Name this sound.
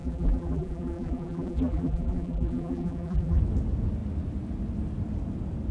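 thunderstorm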